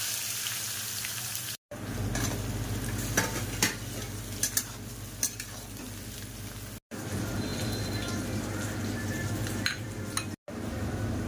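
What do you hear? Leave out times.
A metal spatula clinking and scraping in a kadhai while oil sizzles, in several short clips cut together, with a steady low hum underneath.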